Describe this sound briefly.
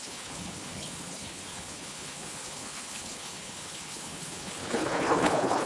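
Steady rain hissing down.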